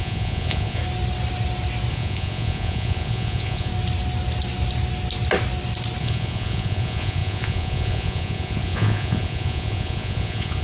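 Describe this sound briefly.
Hand tools and metal parts being handled: scattered light clicks and clinks.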